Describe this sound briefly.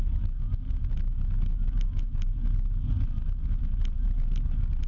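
Steady low rumble of a vehicle moving along a road, with wind on the microphone and many small ticks and knocks throughout.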